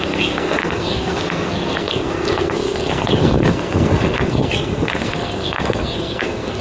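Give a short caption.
Footsteps climbing brick steps and crossing paving.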